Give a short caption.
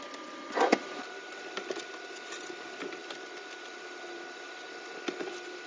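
Small metal earrings, findings and cardboard earring cards being handled on a table while packing jewelry orders.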